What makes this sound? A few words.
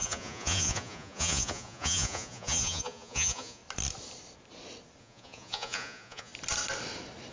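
ratchet wrench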